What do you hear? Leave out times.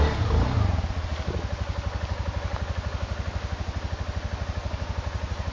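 A steady rushing hiss.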